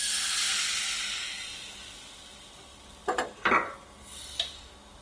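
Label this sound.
frying pan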